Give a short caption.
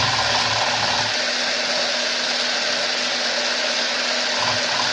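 Electric hand blender running steadily in a plastic tumbler of hot milk, its motor humming as it churns the milk to froth it into foam.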